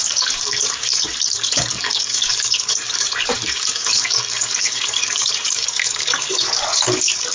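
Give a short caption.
Water running from a tap into a bowl.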